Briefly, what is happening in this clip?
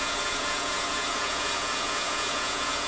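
Geek Chef stand mixer running steadily, its wire whisk beating a thick cooked-flour frosting base in a stainless steel bowl: an even motor whine over the whirring of the whisk.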